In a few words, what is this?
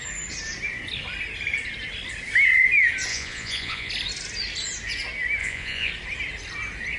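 songbird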